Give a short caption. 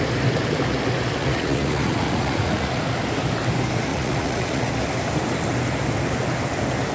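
Shallow rocky creek running over and between boulders: a steady rush of water.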